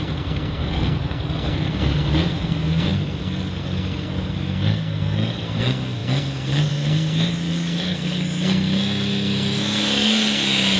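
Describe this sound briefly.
Super Farm pulling tractor's turbocharged diesel engine under full throttle on a pull.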